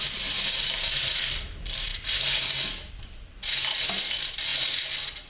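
Manual chain hoist being worked, its steel chain rattling through the hoist in three long runs with short breaks between.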